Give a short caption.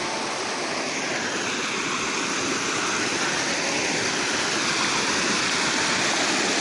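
Waterfall pouring into a rocky plunge pool: a steady rush of falling and churning water that grows gradually louder.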